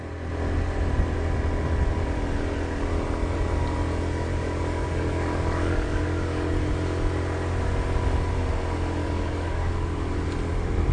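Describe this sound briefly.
Motorbike engine running while riding, with a steady low wind rumble on the microphone.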